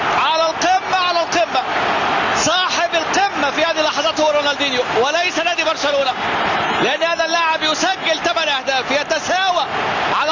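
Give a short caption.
A football commentator's voice calling a goal.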